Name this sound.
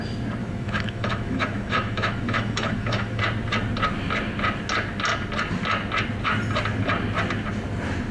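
screw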